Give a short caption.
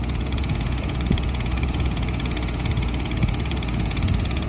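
Engine of a truck-mounted air compressor running steadily, a constant low drone, while it pumps a car tire up to bursting pressure.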